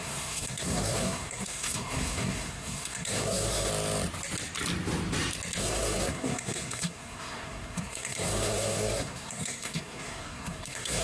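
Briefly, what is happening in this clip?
Richpeace 9910 industrial lockstitch sewing machine stitching in runs with a steady hum: several short bursts.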